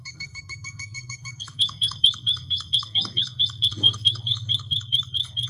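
A caged munia (emprit kaji) singing a rapid train of repeated notes. It starts with a run of softer whistled notes, then about two seconds in switches to loud, down-slurred chirps at about six a second. A steady low hum sits underneath.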